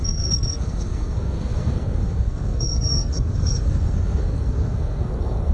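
Steady jet noise from Kawasaki T-4 twin-turbofan jet trainers flying by in formation, mostly a deep rumble, mixed with strong wind buffeting the microphone.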